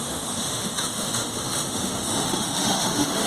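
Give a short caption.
Diesel locomotive and passenger coaches rolling slowly into a station platform, the engine running and the wheels clicking over the rail joints.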